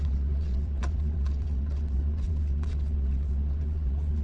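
Paper trading cards being handled and flipped through, giving a few faint clicks and soft rustles over a steady low electrical hum.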